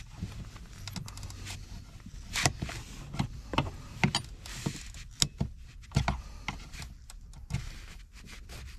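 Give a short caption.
Irregular plastic clicks, taps and rubbing as fingers pry and wiggle the locking tab of a stiff plastic 8-wire wiring connector to unplug it from the 4x4 module.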